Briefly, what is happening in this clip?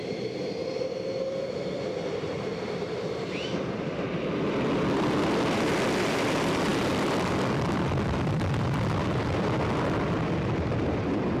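An F-15 Eagle's twin Pratt & Whitney F100-PW-220 turbofans, first a high steady turbine whine.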